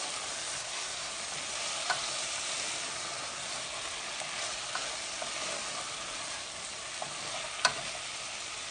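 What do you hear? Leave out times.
Dried fish and spices sizzling in oil in a steel pot, stirred with a spatula that knocks against the pot now and then.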